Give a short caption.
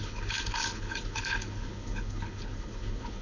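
Crisp fried fish heads being broken apart by hand on a clay plate.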